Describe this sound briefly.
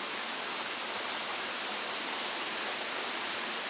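Steady rush of water flowing over rocks in a forest stream.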